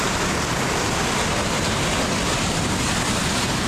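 Steady rush of ocean surf breaking and washing over the sand, with wind rumbling on the microphone.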